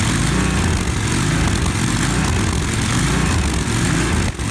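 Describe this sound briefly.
Small single-cylinder gas engine running.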